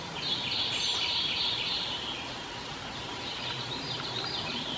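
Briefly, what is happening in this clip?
Pileated woodpecker nestlings at the nest hole giving begging calls.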